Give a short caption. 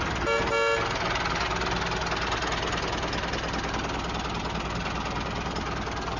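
Two short toots of a vehicle horn, over a steady engine-like running noise.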